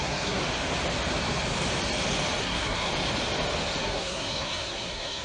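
Bangladesh Railway intercity passenger coaches passing close by at speed: loud, steady noise of wheels running on the rails, easing off a little toward the end.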